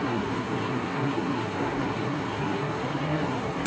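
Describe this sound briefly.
Steady background hum of commercial kitchen equipment.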